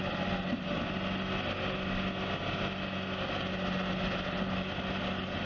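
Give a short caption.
John Deere 710D backhoe's 5.9-litre six-cylinder turbo diesel running steadily at working speed while the hydraulics swing and dig with the backhoe arm and bucket. There is a strong steady low hum throughout.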